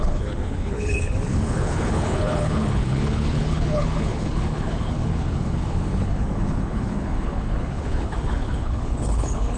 Estadio Hernando Siles - Hernando Siles
por Fernando Hidalgo